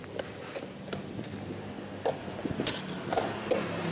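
Knocks and clicks of hard parts being handled as a motorcycle is put back together. A few small clicks come early, then four sharp knocks in the second half, one with a bright metallic clink.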